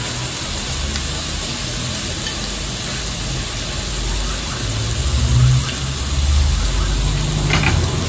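Beef rolls wrapped around enoki mushrooms sizzling steadily on a tabletop electric grill plate, with some low rumbling in the middle and a sharp click near the end.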